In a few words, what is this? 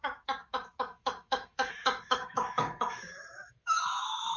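laughter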